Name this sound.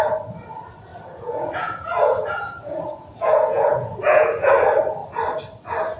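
dogs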